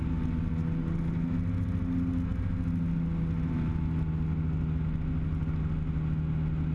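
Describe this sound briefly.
Typhoon TL-32 ultralight aircraft's engine and propeller droning steadily in flight, heard from inside the cockpit.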